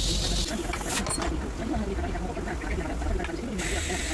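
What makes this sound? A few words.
metal parts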